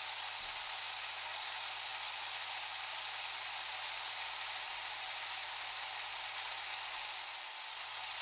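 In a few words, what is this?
hiss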